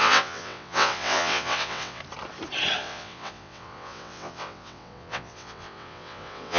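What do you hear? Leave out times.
Engine coolant gushing from a pulled-off lower radiator hose and splashing into a plastic drain pan.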